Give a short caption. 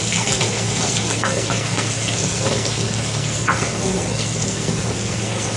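Squash-and-cabbage okoy fritters with egg deep-frying in hot oil: a steady sizzle full of fine crackles, with a few sharper pops.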